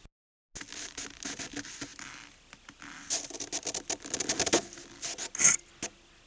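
A moose nosing at a trail camera up close: its muzzle and chin brush and scrape against the housing, a run of scratching and clicking rustles that thickens in the middle, with the loudest knock near the end.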